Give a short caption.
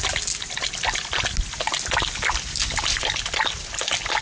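A dog lapping water.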